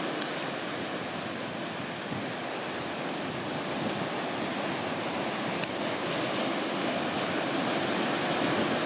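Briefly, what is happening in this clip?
Sea water washing against a rocky shoreline: a steady rushing that swells and eases slowly.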